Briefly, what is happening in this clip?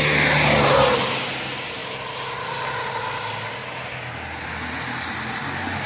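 Tyres hissing on a rain-wet road under a steady engine hum.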